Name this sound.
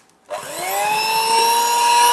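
hand mixer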